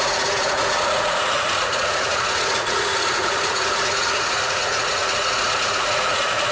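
JET benchtop wood lathe running steadily while a turning tool cuts a spinning wooden handle blank: a loud, continuous whirring and scraping.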